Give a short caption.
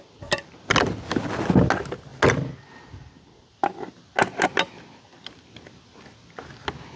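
Metal clicks and handling noise from a side-by-side shotgun's break action being worked.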